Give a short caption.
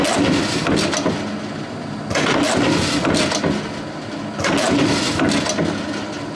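Cincinnati 2512 mechanical squaring shear running.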